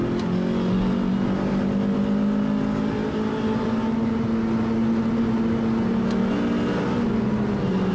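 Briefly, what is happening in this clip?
Honda CRX's four-cylinder engine heard from inside the cabin, driven hard at track speed, with tyre and road noise beneath. Its pitch holds, climbs and drops in steps as the gears change.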